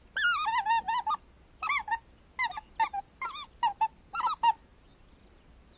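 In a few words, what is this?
goose call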